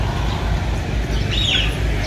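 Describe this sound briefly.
Outdoor riverside ambience: a steady low rumble.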